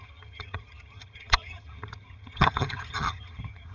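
Wind rumbling on a body-worn camera's microphone, with scattered knocks and handling thumps, the loudest a little past halfway; faint, indistinct voices underneath.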